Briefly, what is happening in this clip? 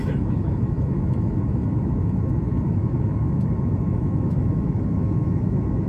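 Steady roar of a Boeing 737 MAX 8's CFM LEAP-1B turbofan engines at climb power, heard from inside the cabin over the wing.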